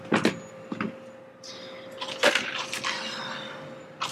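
A few knocks as a plastic nursery pot of soil is handled and set down in a plastic bin, then a stretch of rustling as a cardboard package of elephant-ear bulbs is picked up and opened.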